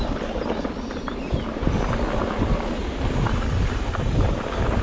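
Wind buffeting the microphone: a rough, uneven rumble with a rushing haze over it.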